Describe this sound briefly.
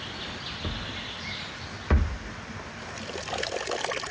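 Stream water running and splashing as frogs are washed by hand in an aluminium pot.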